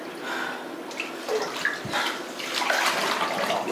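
Water in a bathtub sloshing and splashing as a person slides down under the surface, with small gurgles, busiest and loudest in the last second.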